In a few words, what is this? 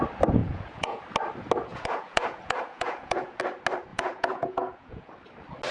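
wood knocking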